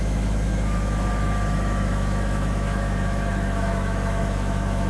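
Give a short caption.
Kubota BX25D sub-compact tractor's three-cylinder diesel engine running steadily at about 2000 rpm in low gear while the tractor pushes snow with a loader-mounted plow.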